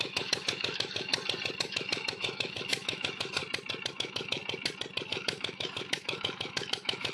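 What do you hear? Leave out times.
Small air-cooled petrol engine, freshly repaired, running steadily with a rapid even firing beat.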